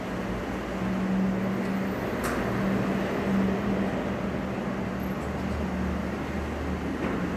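Steady mechanical hum over background noise, with a deeper drone coming in about five and a half seconds in and a faint click about two and a half seconds in.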